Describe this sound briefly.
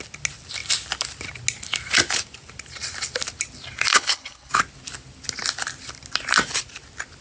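Soft mint-green putty being pressed and peeled out of a plastic compartment mould and squeezed by hand: irregular sticky clicks, crackles and pops.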